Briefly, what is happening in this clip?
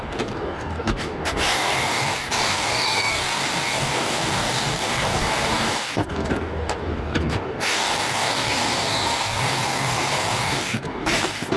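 Angle grinder with a cutting disc cutting through a steel torque tube held in a vise, a steady high whine broken by a few short pauses as the disc is lifted from the cut.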